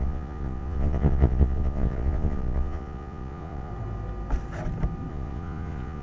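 Computer mouse and keyboard clicks, a quick cluster in the first two and a half seconds and a couple more about five seconds in, over a steady low hum and faint whine from the recording setup.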